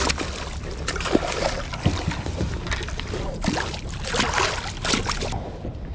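A hooked bluefish thrashing and splashing at the surface against the side of a boat, in repeated irregular splashes. A steady low rumble, like wind on the microphone, runs underneath.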